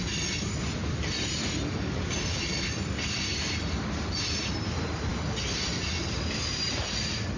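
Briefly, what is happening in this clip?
Freight train cars rolling past close by: a steady low rumble of steel wheels on rail, with high-pitched wheel squeal that comes and goes and clicking as the wheels run over rail joints.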